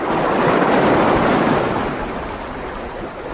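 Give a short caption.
Ocean waves washing onto a shore.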